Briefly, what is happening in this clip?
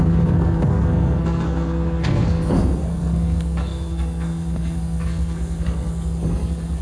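BYD electric rear-loader garbage truck's hydraulic packer and bin lift running with a steady hum.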